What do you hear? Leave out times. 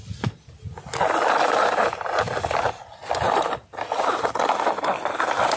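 A plastic toy dump truck loaded with sand, pushed by hand over gritty sandy ground: a rough, crackly scraping and crunching of its wheels in the grit.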